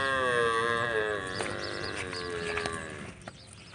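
A goat's long, drawn-out bleat: one sustained call that wavers a little in pitch and dies away a little past three seconds in.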